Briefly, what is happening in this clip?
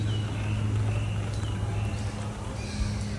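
Outdoor ambience with a steady low hum.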